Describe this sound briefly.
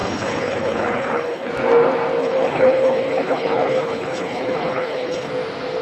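London Underground C stock train pulling out of the platform into the tunnel.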